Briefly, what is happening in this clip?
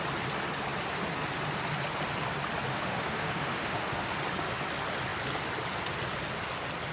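Shallow creek water running steadily over stones. A few sharp clicks sound over it.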